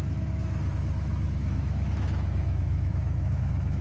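A vehicle engine running loud with a deep, throbbing low rumble.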